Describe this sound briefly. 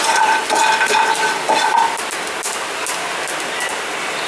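Wooden spatula stirring and scraping pieces of dry coconut around a non-stick kadhai while they roast.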